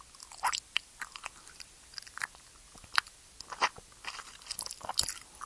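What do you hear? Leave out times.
Close-mic inaudible whispering into cupped hands: irregular wet clicks and pops of lips and tongue, with a few faint breathy stretches.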